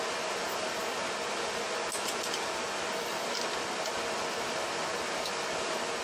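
Scattered light metallic clicks from a pliers-type piston ring compressor as its steel band and handles are worked and adjusted, a handful of sharp ticks, some in quick pairs, over a steady hiss.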